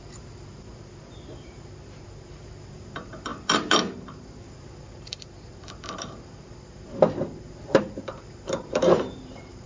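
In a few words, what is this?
hand tools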